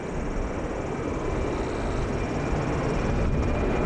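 Boeing 737-800's CFM56-7B turbofan engines at takeoff thrust as the jet accelerates down the runway toward the listener: a steady jet rumble with a faint high whine, growing steadily louder.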